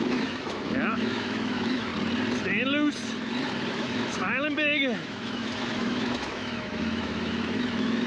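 Adventure motorcycle engine running on a rough trail, its revs rising and falling with the throttle, with two brief voice sounds about two and a half and four and a half seconds in.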